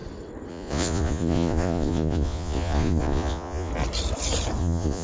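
Wind rumbling on the microphone, with irregular knocks and handling noise aboard a fishing boat. It starts about a second in, after a quieter moment.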